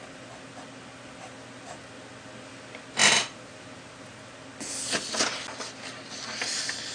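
A marker scratching faintly on paper as the last of an equation is written, then one short loud rustle about two and a half seconds in. From about four and a half seconds in, sheets of paper rustle and slide for a couple of seconds as the written page is swapped for a blank one.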